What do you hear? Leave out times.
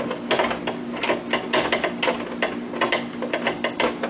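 Rapid, irregular small metallic clicks and taps from hands working at a PC case's expansion-slot bracket while a slot cover is freed.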